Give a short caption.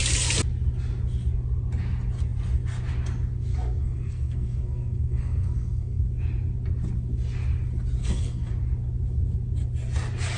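Kitchen handling noises over a steady low hum.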